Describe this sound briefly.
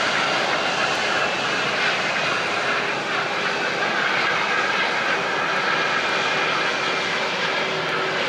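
Airbus A320 airliner's jet engines running at low taxi thrust: a steady jet rush with a high whine over it.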